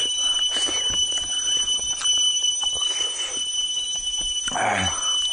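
A steady high-pitched whine on one pitch, with a short voice about four and a half seconds in.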